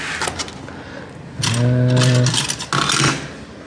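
Hands handling a laptop's plastic bottom case, giving scattered light clicks and taps, with a louder cluster of clicks about three seconds in, as the unscrewed base is tried for separation.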